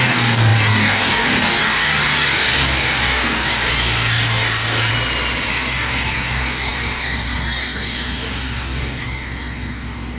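Ford Mustang on a chassis dyno just after a pull: the engine drops back and idles while a high whine from the still-spinning dyno rollers and drivetrain slowly falls in pitch as they coast down, the whole sound gradually fading.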